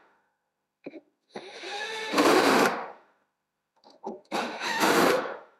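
Cordless drill driving two screws into plywood, one after the other, each run lasting about a second and a half, with a small click just before each as the bit seats in the screw head.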